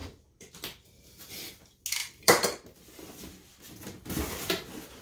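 A cardboard gift box is handled and opened on a table. The lid scrapes and knocks and the box clatters in several short bursts, loudest about two seconds in.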